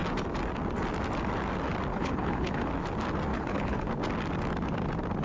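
Wind buffeting the microphone: a loud, steady rumble with crackles, over the splashing of river water around people ducking under the surface.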